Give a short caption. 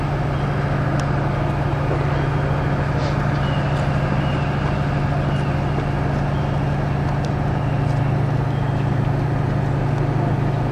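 A steady low engine hum that holds an even pitch throughout, with faint scattered ticks.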